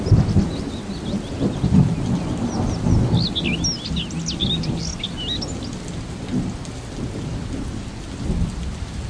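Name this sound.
thunderstorm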